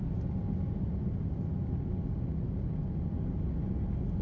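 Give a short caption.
Steady rumble of airliner cabin noise inside a four-engined Airbus A340-600, engine and airflow noise without a break.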